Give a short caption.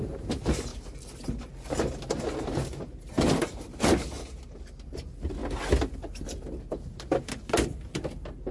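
Irregular knocks, clunks and rattles of scrap being handled, over the steady low hum of an idling vehicle engine.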